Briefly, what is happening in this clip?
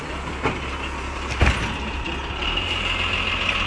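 Heavy diesel machinery running, a log truck or log loader.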